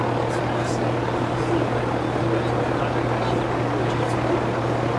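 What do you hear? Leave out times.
A steady low mechanical drone like a running engine, unchanging in level, with faint distant voices and shouts over it.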